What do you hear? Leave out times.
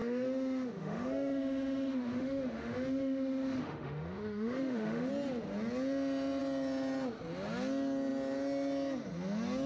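Polaris Khaos snowmobile's two-stroke engine, fitted with a GGB aftermarket exhaust, revving up and down over and over as the throttle is worked in deep powder.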